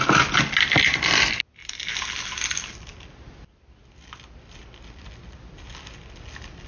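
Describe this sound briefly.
Hard wax beads being scooped from a plastic tray and poured into a wax warmer pot, rattling and clattering in four bursts.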